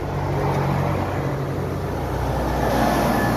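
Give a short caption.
A motor vehicle driving past.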